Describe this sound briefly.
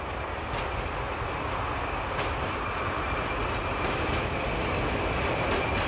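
British Rail Class 20 diesel locomotive's English Electric engine running under power, with a high steady whine, growing louder as it approaches and passes hauling coaches.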